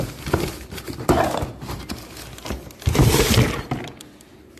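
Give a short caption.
Plastic packaging bags crinkling and rustling in irregular bursts as mixer-grinder jars are handled and unwrapped, with a sharp knock late on as a jar is set down.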